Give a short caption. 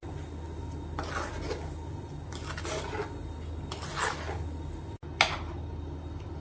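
A spoon stirring and scraping a thick yogurt curry in an earthenware clay pot.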